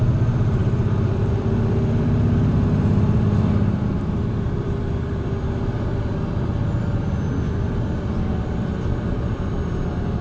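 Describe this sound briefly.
Mercedes-Benz Citaro C2 G hybrid articulated bus's diesel engine and drivetrain running.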